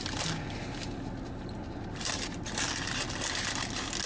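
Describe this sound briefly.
Foil and paper taco wrappers crinkling as they are handled, along with chewing. The rustles come in scattered short bursts.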